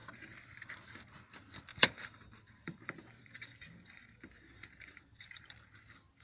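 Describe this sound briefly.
Rubber door seal and plastic sill trim of a Renault Kwid being pressed back into place by hand over routed wiring: scattered rubbing and small clicks.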